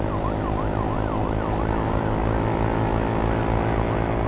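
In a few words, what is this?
siren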